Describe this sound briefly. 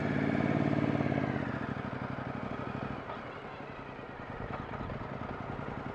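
2007 Triumph America's 865cc parallel-twin engine heard from the rider's helmet while riding through town, rising and falling in pitch as the bike speeds up and slows.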